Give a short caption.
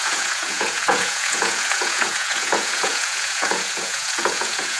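Chopped onion sizzling in hot oil in a metal frying pan while a spatula stirs it, scraping the pan in short repeated strokes.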